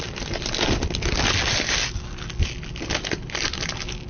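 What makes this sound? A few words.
foil wrapper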